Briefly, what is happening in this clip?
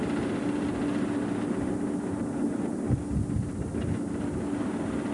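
Steady drone of a warship's engines with a constant hum, heard on the open deck.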